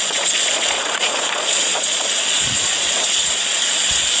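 Storm of wind and driving rain: a steady loud hiss, with gusts buffeting the microphone in low rumbles twice in the second half.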